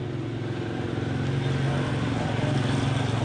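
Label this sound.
vehicle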